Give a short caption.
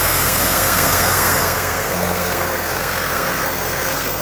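Army MH-6 Little Bird helicopter's turbine and rotor running as it lifts off and hovers low, with a steady low rotor hum under engine noise.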